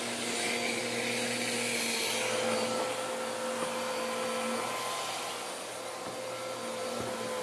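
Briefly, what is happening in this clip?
Hoover Elite Rewind upright vacuum cleaner running on carpet.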